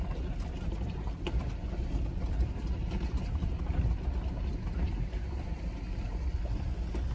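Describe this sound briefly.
Jeep driving slowly on a gravel road, heard from inside the cabin.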